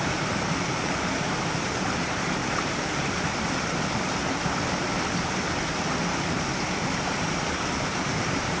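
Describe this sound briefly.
Small rocky stream splashing down a short cascade between boulders into a shallow pool: a steady, even rush of running water.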